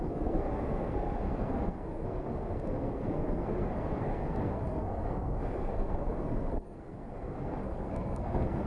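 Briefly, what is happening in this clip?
Wind and road noise inside a car driving through a whiteout blizzard.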